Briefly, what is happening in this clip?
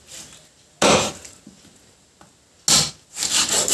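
Large curved knife chopping raw pork belly on a thick wooden chopping block: seven sharp chops at uneven intervals.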